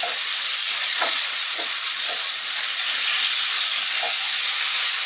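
Prawns sizzling steadily as they fry in hot oil in a non-stick kadai, stirred with a wooden spatula that scrapes and knocks lightly against the pan every second or so.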